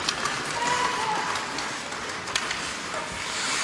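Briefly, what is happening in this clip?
Ice hockey play in a rink: skate blades scraping and carving on the ice with sharp clacks of sticks on the puck and ice, starting with the faceoff. Shouts from spectators come and go over it.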